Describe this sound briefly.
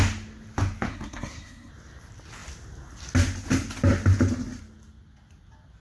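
A removed car wheel and tyre thudding and knocking as it is handled and set down.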